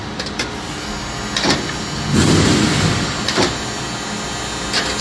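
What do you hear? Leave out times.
Powered sheet-metal striking press, its ram knocking bend lines into a galvanized square-to-round duct transition.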